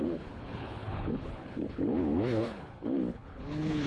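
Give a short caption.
Enduro dirt-bike engine heard from the rider's helmet, revving up and falling back over and over as the bike accelerates, shifts and slows along a trail.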